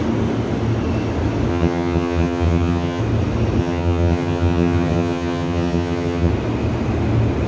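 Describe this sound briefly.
Alstom-built R160A subway train pulling out of the station, its cars rolling past with a loud steady rumble.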